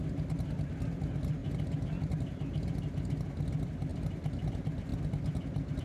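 An engine running steadily at idle, a low, even rumble.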